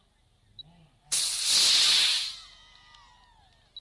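A model rocket motor firing: a sudden loud rushing hiss starts about a second in, holds for about a second, then fades away.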